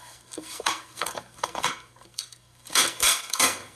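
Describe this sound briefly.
Old tube radio's cabinet cracking and creaking under the weight of heavy boots as it is crushed: irregular sharp snaps and crunches, some single and some in quick clusters.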